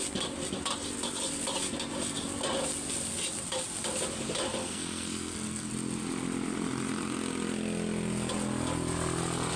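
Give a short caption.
Metal spatula scraping and clanking against a steel wok as fried rice is stirred and tossed over a gas flame, with the rice sizzling.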